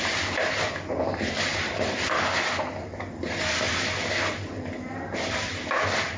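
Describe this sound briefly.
Cauliflower florets being tossed and rubbed by hand in a spice and cornflour coating in a plastic bowl: irregular rubbing, with a few short sharp clicks as the florets and fingers knock against the bowl.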